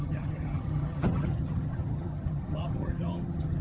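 A boat's motor running with a low, steady rumble as the boat moves on the river, growing louder about a second in.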